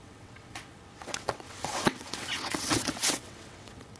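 A run of sharp clicks and rustling knocks, thickest and loudest from about a second and a half to three seconds in, then dying back to a faint background.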